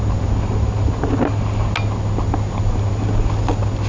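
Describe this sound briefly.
Guinea pig nibbling lettuce seedlings: a few sparse, crisp bites of leaf.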